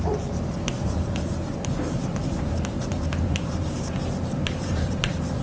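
Chalk writing on a blackboard: quiet scratching strokes with scattered light taps as a line of words is written.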